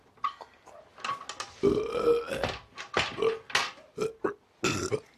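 A woman retching into a metal bucket: a series of about five throaty heaves in the middle stretch, the first the longest.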